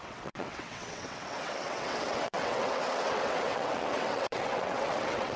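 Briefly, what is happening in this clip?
F/A-18 fighter jet's twin jet engines during an arrested landing on a carrier deck.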